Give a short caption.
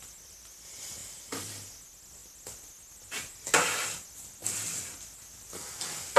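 Soft handling sounds of plastic paint cups on a canvas: a plastic cup of poured acrylic paint is flipped upside down and set onto the wet canvas, with a few light knocks and short rustles.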